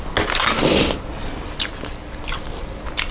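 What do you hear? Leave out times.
A person eating Shin Ramyun noodles in spicy broth close to a clip-on mic: chewing, with several loud, noisy slurps.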